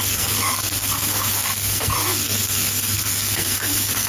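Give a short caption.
Food sizzling and crackling on a hot teppanyaki griddle: a steady hiss dotted with small pops, with occasional sharp clicks, under a steady low hum.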